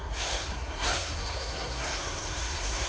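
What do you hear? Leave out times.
Emax BabyHawk R Pro 4-inch FPV racing quadcopter's brushless motors and propellers buzzing as it makes several fast passes, each a quick rise and fall in pitch.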